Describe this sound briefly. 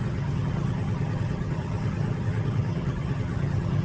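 Jeep Wrangler Rubicon engine idling steadily.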